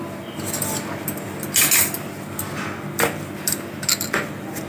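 A few short, light clicks and clinks of hands and a knife working bread dough on a worktop as it is divided into portions, over a faint steady hum.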